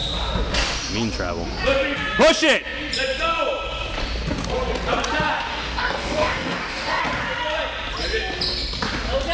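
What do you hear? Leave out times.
Basketball bouncing on a hardwood gym floor among the voices of players and spectators, all echoing in a large hall.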